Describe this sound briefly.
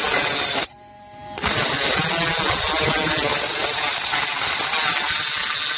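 Homemade mini grinder driven by a 12 V car power-window motor, its cutting disc grinding through a metal rod held in a vise.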